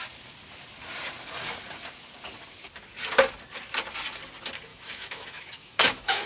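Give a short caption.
Split bamboo slats clattering and knocking against a bamboo floor as they are laid and shifted by hand: irregular sharp clicks and knocks.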